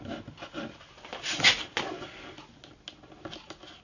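Light rubbing, scratching and small clicks as hands press and shift a thin, taped wooden veneer piece against the edge of a wooden bass guitar body, with a brief louder rustle about one and a half seconds in.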